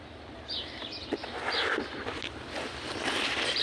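Light rustling and a few sharp clicks of a hand moving through strawberry plant leaves, starting about half a second in, with a few faint bird chirps.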